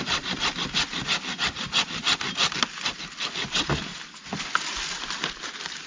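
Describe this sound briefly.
A small hand saw cutting through a standing tree branch in quick, even back-and-forth strokes, with a few short pauses.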